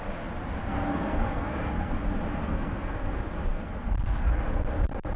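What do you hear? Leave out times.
Airbus A350-900's Rolls-Royce Trent XWB jet engines at takeoff power: a loud, continuous deep rumble.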